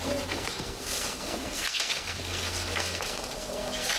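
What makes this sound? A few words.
paper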